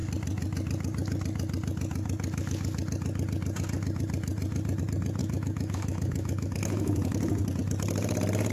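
1983 Honda VT750 Shadow's V-twin engine firing up at the very start and idling with an even, pulsing beat. Near the end it revs higher as the bike pulls away.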